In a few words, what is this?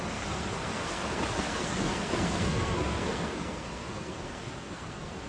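ocean waves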